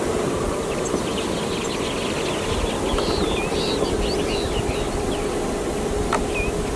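Mixed winter flock of finches (linnets, greenfinches and goldfinches) perched on wires, giving short high twittering calls that cluster about two and a half to three and a half seconds in, with one more near the end, over a steady background noise and faint hum.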